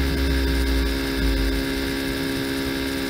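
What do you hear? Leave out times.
Steady electrical hum, one tone with several overtones, running under the recording.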